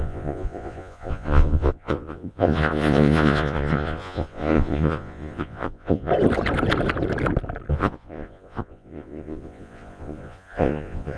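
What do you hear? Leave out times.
Muffled underwater sound of moving water picked up by a GoPro held beneath the surface, rising and falling in loudness.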